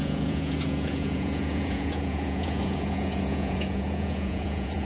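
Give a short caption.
Compact diesel tractor engine (Kubota BX2380) running steadily, with a faint high whine coming and going over it.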